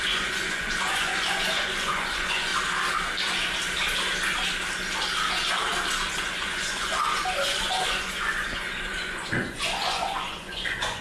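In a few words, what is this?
running water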